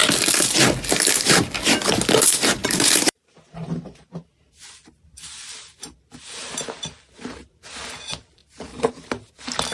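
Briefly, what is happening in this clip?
Slime being squeezed, pressed and stretched by hand, giving dense crackling and popping as trapped air bursts.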